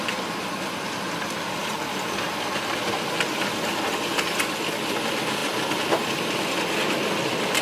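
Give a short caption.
00-gauge model train running on the layout's track: a steady motor hum and wheel rumble with a few faint clicks, growing gradually louder.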